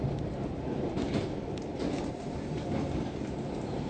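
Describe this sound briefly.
Stockholm Metro C6 train running, heard from inside the car: a steady rumble of wheels on track.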